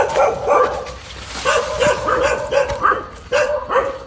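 A dog yelping and barking repeatedly, short high calls coming in clusters of two or three.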